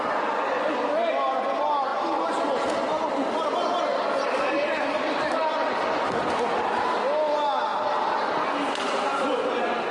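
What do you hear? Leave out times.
Overlapping shouting voices around a kickboxing ring throughout, with a few sharp thuds of gloves and kicks landing.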